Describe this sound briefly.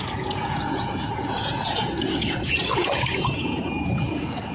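Water splashing and dripping in a shallow basin holding freshly caught tilapia.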